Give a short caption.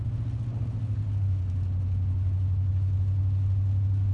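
Car engine and tyre drone heard from inside the cabin while driving on a wet road.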